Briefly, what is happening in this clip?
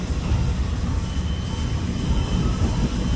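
KiHa 40 diesel railcar heard from inside the cabin as it rolls slowly into a station: steady engine and running rumble with thin high squeals from the wheels coming and going as it brakes to a stop.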